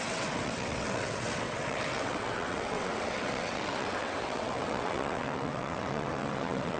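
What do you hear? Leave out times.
Twin turboprop engines of a CASA/IPTN NC-212-200 Aviocar, Garrett TPE331 turboprops, running at high power through the takeoff.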